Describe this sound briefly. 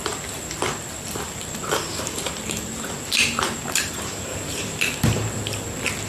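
Close-miked chewing of a mouthful of fried chicken and rice: irregular wet clicks and smacks from the mouth.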